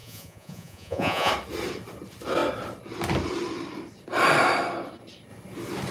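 A man breathing hard from the effort of sit-ups: three forceful, wordless exhales, the loudest about four and a half seconds in, followed by a short click near the end.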